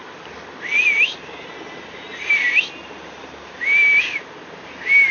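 A person whistling four short notes about a second and a half apart. Each note lasts about half a second, wavers a little and flicks upward at the end.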